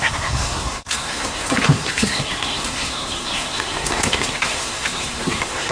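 Poodle puppies scuffling on a plastic exercise step: scattered light taps of paws and claws, with a louder thump about two seconds in and another near the end, and a few faint high squeaks in the middle.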